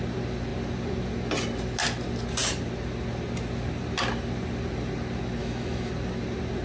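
Steady hum of an air conditioner running. A few light clicks and knocks come over it about one and a half to four and a half seconds in.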